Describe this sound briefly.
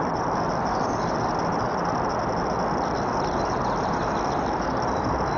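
Insects trill in a steady high-pitched drone over a constant broad hiss of background noise.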